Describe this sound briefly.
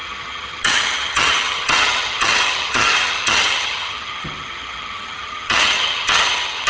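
Club hammer striking a steel pry bar wedged at the lock edge of a steel security door, in a leverage attack meant to force the bolt out of its keep.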